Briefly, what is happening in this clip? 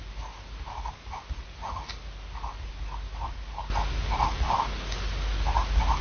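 Rotring 800 0.5 mm mechanical pencil writing on paper.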